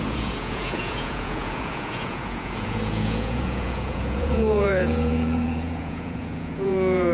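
Large bus diesel engine running as the coach moves past close by, its low hum building and strongest about midway. A man calls out twice over it, each call falling in pitch, the second held longer near the end.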